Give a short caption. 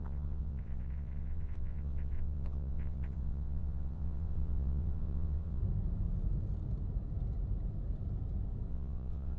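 Car engine and road noise heard from inside the cabin while driving slowly: a steady low rumble.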